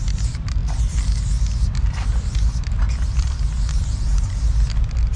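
Aerosol spray paint can hissing in several long strokes with brief breaks between them, over a steady low rumble.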